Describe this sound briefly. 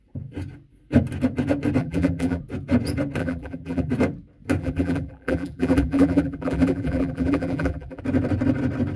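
Hand drywall saw cutting through a plaster-skimmed drywall ceiling.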